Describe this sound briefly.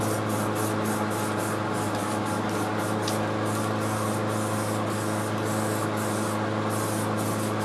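Aerosol spray-paint can hissing almost without pause as a light first coat of paint is sprayed onto a steel plow blade; the hiss cuts out briefly again and again between passes.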